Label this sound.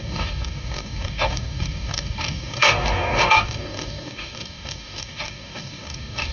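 mesh strainer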